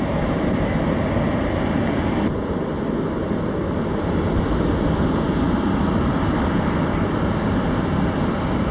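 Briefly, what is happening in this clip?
Ocean surf breaking and washing up on a sandy beach, a steady rushing wash, with wind rumbling on the microphone.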